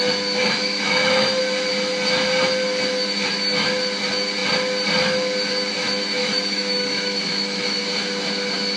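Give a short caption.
Vacuum cleaner running steadily with a constant whine, its hose nozzle being passed over a Shiba Inu's coat.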